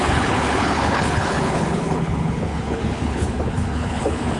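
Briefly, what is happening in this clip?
DB class 633 (Pesa Link) diesel multiple units moving along a station platform: a steady diesel engine hum with a thin high whine that rises in pitch.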